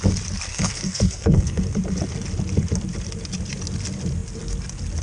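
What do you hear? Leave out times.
Wind rumbling on the microphone.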